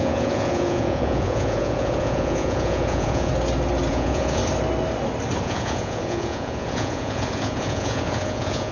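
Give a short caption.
Cabin ride noise inside an Irisbus Agora L articulated city bus under way: a steady engine and road rumble, a whine that rises and falls in pitch with speed, and frequent rattles from the fittings.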